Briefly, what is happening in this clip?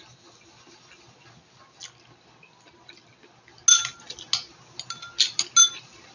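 Metal spoon clinking and scraping against a ceramic plate and bowl as octopus is spooned onto rice.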